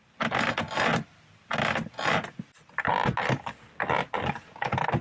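Fingers scraping and rubbing on the hard plastic interior door trim of a 1995 Mercury Grand Marquis, in a series of short strokes with brief pauses between them.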